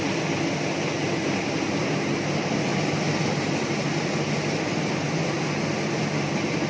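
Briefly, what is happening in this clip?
Small electric-powered single-stage rice mill running steadily: its milling machines make a loud, even drone with a constant low hum.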